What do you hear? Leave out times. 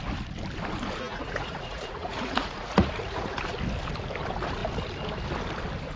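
Water splashing and lapping around a kayak on the move, over a steady low rumble of wind on the microphone.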